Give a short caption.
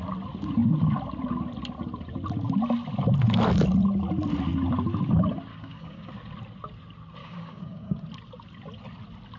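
Muffled water sound heard from a camera underwater: irregular low surges of rushing, bubbling water as a snorkeler swims, with a few sharp clicks.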